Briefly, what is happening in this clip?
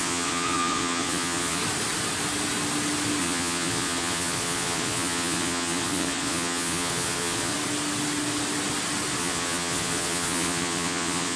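Water bottling line running: a steady machine noise of conveyors and motors.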